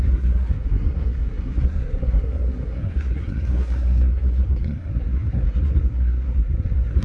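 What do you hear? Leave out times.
Interior running noise of an ES2G Lastochka electric train under way: a steady low rumble from the wheels and the carriage.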